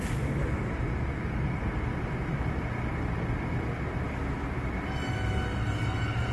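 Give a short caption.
New York City subway trains on an elevated line: a steady rumble and the clatter of wheels over rail joints.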